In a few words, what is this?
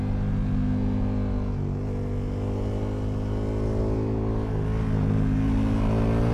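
motorcycle engine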